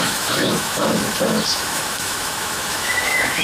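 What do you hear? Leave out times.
Puppies grunting and growling in short bouts as they wrestle in play. A bird sings short warbled, pitch-gliding phrases in the background.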